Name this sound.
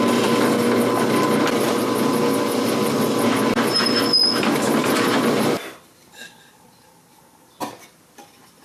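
drill press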